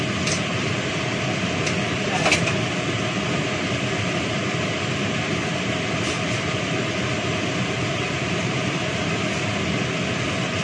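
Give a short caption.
Electric fan running with a steady whir.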